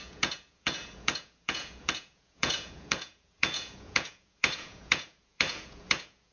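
Steady hammer blows, about two a second, on a steel extension bar used as a drift, driving an old wheel bearing out of a riding-mower wheel hub. Each strike is a sharp metallic hit with a short ring.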